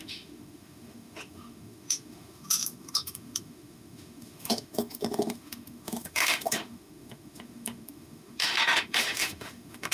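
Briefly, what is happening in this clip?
Irregular clicks, knocks and scrapes of plastic slime tubs handled against a plastic bowl, with squelches of slime being squeezed out by hand.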